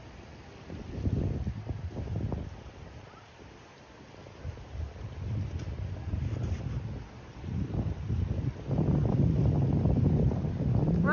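Wind buffeting the microphone: low, gusty noise that swells and drops every second or two, loudest in the last couple of seconds.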